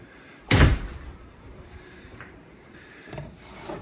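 A door swinging shut with a single loud bang a little under a second in, ringing briefly, then quiet room sound with a few faint knocks near the end.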